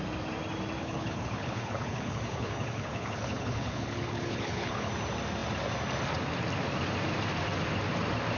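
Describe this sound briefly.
Scania R480 hooklift truck's straight-six diesel engine running steadily as the truck moves slowly.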